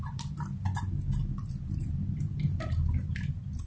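Dog eating wet food from a plastic bowl: faint, irregular chewing and licking clicks over a low steady hum.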